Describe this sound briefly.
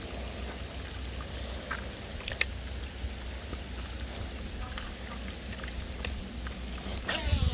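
Steady rain falling on a pond's surface, with a steady low rumble underneath.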